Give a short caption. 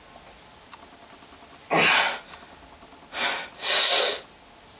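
A man's forceful breaths as he strains through a loaded squat.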